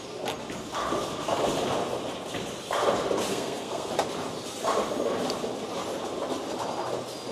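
Bowling-centre din: bowling balls rolling down the wooden lanes, with several sharp crashes of pins being struck on nearby lanes.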